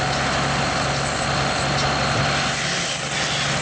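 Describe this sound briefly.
A Case IH 956XL tractor's diesel engine running steadily while it drives a Criap Midi-Baler 85 baler-wrapper combination through a bale wrapping cycle.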